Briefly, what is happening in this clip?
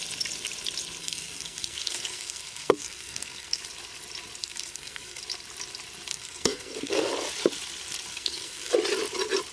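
Paneer cubes sizzling as they fry in hot oil in a metal wok.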